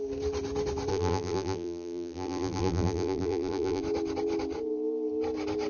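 Fresh coconut flesh being grated on a flat punched-metal hand grater over a metal pot, in fast rasping back-and-forth strokes. The grating pauses briefly about one and a half seconds in and again about four and a half seconds in.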